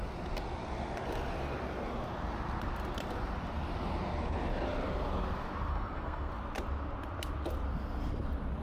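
Wind rumbling on the microphone outdoors, with a vehicle passing, swelling and falling in pitch about halfway through, and a few sharp clicks.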